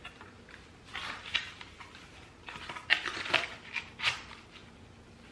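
Thin cardboard divider strips being slotted together by their grooves: several short scrapes and rustles of card sliding against card.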